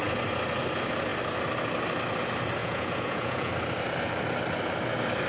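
Diesel engine of a Hongyan Genlyon C500 8x4 truck idling steadily, a low even running sound with a faint constant hum.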